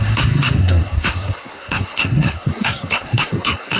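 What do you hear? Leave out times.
Wood-carving chisel being tapped into a wooden elephant carving.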